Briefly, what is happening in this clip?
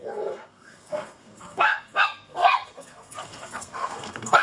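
Dogs barking over and over in short bursts, with a few brief lulls.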